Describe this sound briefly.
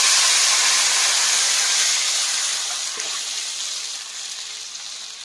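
Steel spatula scraping and clicking against a pan while garlic and chilli flakes fry quietly in oil.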